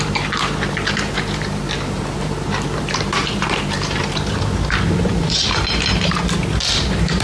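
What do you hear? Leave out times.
A husky eating dry dog kibble from a plate: spells of irregular crunching, with small clinks of kibble and teeth on the plate.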